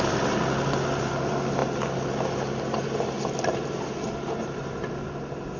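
Toyota Land Cruiser HDJ80's 4.2-litre turbodiesel straight-six running at low speed and fading steadily as the truck climbs away over a rocky track. Loose stones crunch and click under the tyres, with a few sharper knocks around one and a half to three and a half seconds in.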